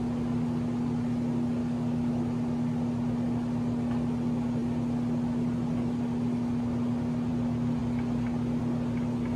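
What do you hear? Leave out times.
Steady electrical mains hum, a constant low buzz with its strongest pitch near 240 Hz, over an even hiss like room ventilation. It does not change as the model locomotives draw closer.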